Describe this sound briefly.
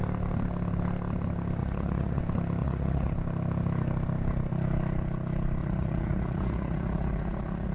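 Yamaha XSR155's 155 cc single-cylinder engine and exhaust running at a steady cruise, heard from the rider's helmet.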